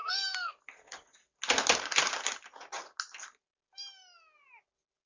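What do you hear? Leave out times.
Young kittens mewing again and again in short, high calls that rise and fall, begging while their food is being prepared.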